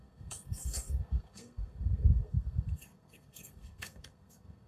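Small metal utensil scraping and clicking against a miniature steel bowl while stirring flour for gulab jamun dough, in short irregular strokes with soft knocks from the bowl moving on the floor.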